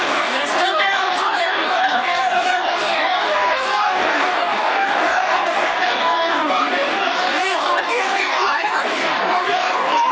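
Many members of parliament talking and shouting over one another in a large chamber: a steady din of overlapping voices as a group protests in the house.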